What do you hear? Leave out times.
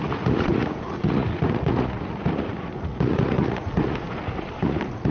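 Aerial fireworks going off in a rapid barrage.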